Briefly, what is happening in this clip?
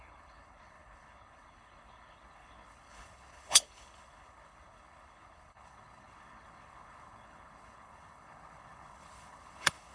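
Two golf shots.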